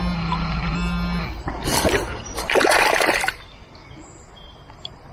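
Metal detecting pinpointer giving a steady buzzing alarm for about a second and a half as it is held to a handful of river mud, signalling the metal coin hidden in it. Then water splashes twice, the second longer and louder, as the mud is washed away in the shallows.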